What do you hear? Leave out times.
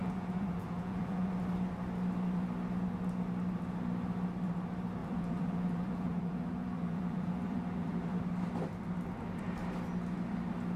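JR West 221 series motor car running between stations, heard from inside the car: its MT64 traction motors and gears hum steadily over the rumble of wheels on rail, the low hum sinking slightly in pitch.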